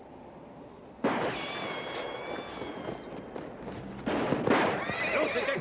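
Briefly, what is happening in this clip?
Gunfire breaking out.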